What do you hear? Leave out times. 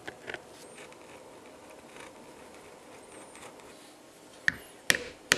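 Knife cutting through leather along a pattern line on a cutting mat.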